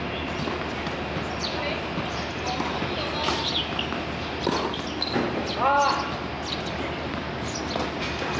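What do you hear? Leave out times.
Tennis balls struck by racquets and bouncing on a hard court during a rally: sharp hits at irregular intervals.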